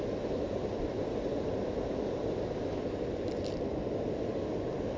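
Steady rush of river water running over and below a weir, with two faint brief clicks about three and a half seconds in.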